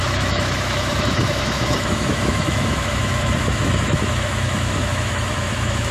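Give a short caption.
Motorcycle engine running at road speed under steady wind rush on the microphone.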